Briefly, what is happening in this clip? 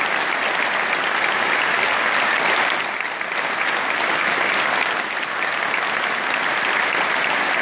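Audience applauding steadily.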